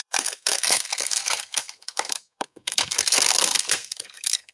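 Plastic wrap on a trading card hanger box crinkling and crackling as hands grip and turn it, a rapid, uneven run of small clicks and crackles.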